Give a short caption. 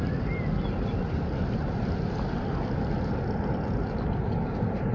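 Steady low outdoor rumble of wind and distant noise.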